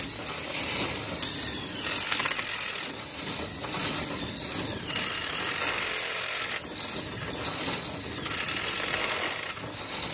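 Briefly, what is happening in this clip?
Cordless drill running in repeated bursts, driving a long extension bit deep into the foam-and-fiberglass hull of a boat.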